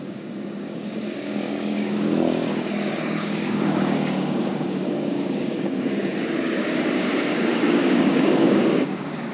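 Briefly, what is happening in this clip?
Road traffic passing close by: a truck and other vehicles, engine and tyre noise swelling as they go past.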